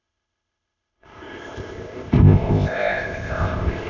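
Silence, then the sound of a large sports hall fades in; a little past halfway a single sharp thud rings out with an echo through the hall, followed by voices.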